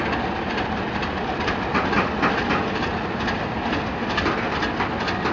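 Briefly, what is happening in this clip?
Class 751 and 752 diesel-electric locomotives working together at the head of a loaded coal train, their diesel engines running hard as the train pulls slowly away from the station. The wheels click steadily over the track as the locomotives pass.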